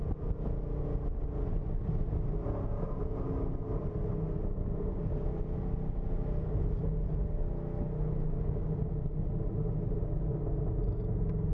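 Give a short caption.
C6 Corvette's V8 engine running hard at track speed, heard from inside the cabin. Its pitch rises and falls with the throttle.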